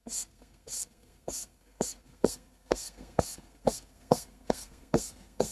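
Marker pen drawing quick short strokes on a writing board, about two scratchy strokes a second, as small needle leaves are sketched one after another.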